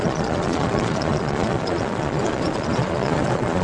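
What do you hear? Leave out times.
Steady in-cab road noise of a vehicle driving over a corrugated dirt track, with the tyres and body running over the rough surface at an even level.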